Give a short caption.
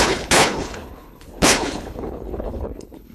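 Kalashnikov-pattern assault rifles firing single shots from several shooters at once: irregular sharp cracks, some in quick clusters, each with a short echo.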